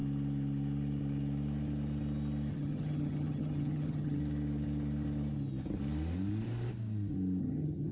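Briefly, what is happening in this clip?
Turbocharged built Nissan KA24 2.4-litre four-cylinder engine with a Pulsar PSR 3582 turbo, revving on a freshly finished build.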